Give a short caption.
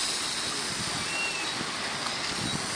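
The electric motor and propeller of a small RC plane whining high overhead, the pitch rising and sliding as it flies past and away, over a steady background hiss.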